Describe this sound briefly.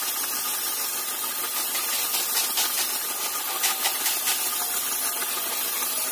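Metal lathe running steadily, spinning a large disc-shaped metal workpiece: a constant machine whine over a steady hiss.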